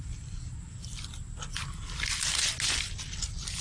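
Crackling and rustling of dry vegetation and a nylon mosquito net being handled, the crackles growing louder about two seconds in.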